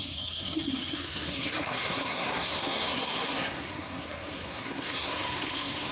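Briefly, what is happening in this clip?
Water rushing out of a 1920s Royal Doulton cast-iron cistern as it flushes through its bell siphon, which the owner says is too short to flush efficiently and has pinholes.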